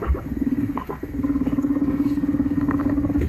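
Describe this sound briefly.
Guinea pigs scampering on a fleece-covered pen floor, their feet pattering and tapping in scattered bursts.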